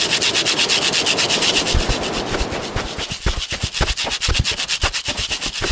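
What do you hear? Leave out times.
Wooden stick spun hard against other sticks to make fire by friction.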